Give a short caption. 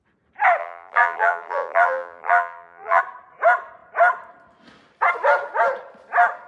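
West Siberian Laika hunting dogs barking at a black bear treed above them, baying to hold it there.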